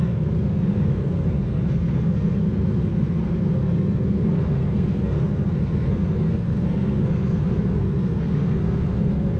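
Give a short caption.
Inside the cabin of an Embraer E190/195 jet airliner: the engines run with a steady hum and a high whine.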